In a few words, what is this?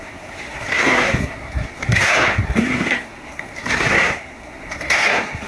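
swishing strokes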